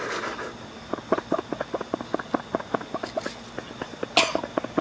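A man spluttering and gagging: a sharp spitting burst at the start, then a fast run of short choking, gulping sounds, several a second, broken by a harsh cough about four seconds in.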